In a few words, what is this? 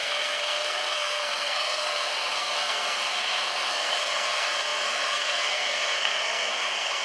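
scooter engine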